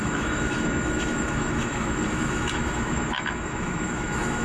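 Steady low background rumble with two faint clicks and one sharper click about three and a half seconds in, as small parts are handled on an outboard lower unit's water pump housing.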